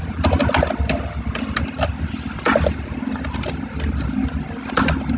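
Computer keyboard typing: scattered faint keystrokes, with two louder clicks about two seconds in and near the end.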